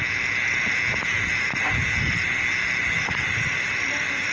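Night insects such as crickets chirping steadily: a continuous high trill with a higher chirp pulsing at an even pace. A few short faint clicks sound about a second in, just after, and again past the three-second mark.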